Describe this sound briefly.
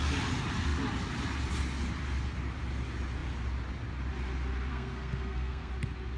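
Road traffic passing.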